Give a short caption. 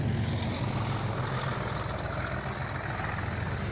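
A pair of Class 37 diesel locomotives with English Electric V12 engines pulling away under heavy power.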